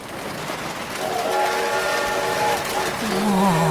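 A rushing rumble, then a loud held chord of horn tones from about a second in, sliding down in pitch near the end.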